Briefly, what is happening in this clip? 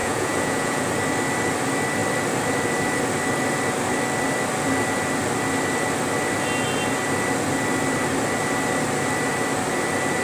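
CO2 laser engraving machine at work, its head moving over a board sheet: a steady rushing noise with a thin, steady high whine.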